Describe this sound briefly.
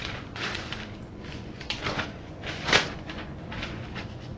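Paper rustling and pages being flipped in short, irregular bursts: someone leafing through a book or notes in search of a passage.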